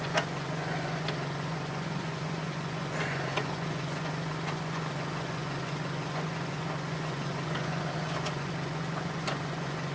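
A few scattered light metal clicks and taps as a lower ball joint bolt is worked and threaded by hand into the steering knuckle, over a steady low hum.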